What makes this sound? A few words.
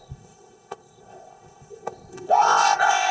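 drill command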